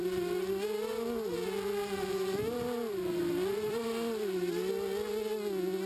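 A ZMR 250 quadcopter's four DYS BE1806 2300KV brushless motors spinning Gemfan 5040 propellers in flight. They make a loud, steady buzzing whine that keeps rising and falling in pitch as the throttle and attitude change.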